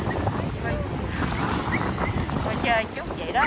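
Strong wind buffeting the microphone over breaking surf. About two and a half seconds in, a small dog yelps and barks several times in short, high, rising cries.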